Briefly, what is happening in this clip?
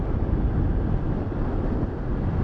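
Steady wind rush over the microphone with the hum of a Honda XRE300's single-cylinder engine underneath, riding at a constant highway speed.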